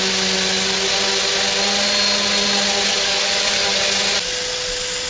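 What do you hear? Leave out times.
A workshop machine motor running steadily with a hum and a hissing rush.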